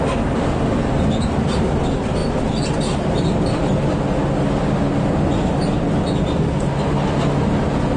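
Steady, loud running noise inside a moving coach bus: the Hino RK bus's engine and road noise, with scattered light rattles and ticks from the cabin.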